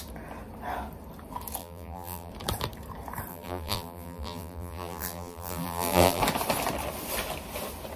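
A person chewing and biting crunchy fried takeout food, with scattered crunches throughout and a louder stretch of chewing a little past five and a half seconds in.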